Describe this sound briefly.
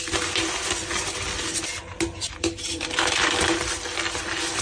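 Soft blocks of reformed gym chalk crushed and crumbled between gloved hands into loose powder: irregular crunching and crackling with powdery rustling.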